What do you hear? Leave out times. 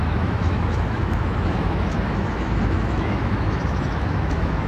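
Steady outdoor ambience: a constant low rumble under an even hiss, with a few faint ticks.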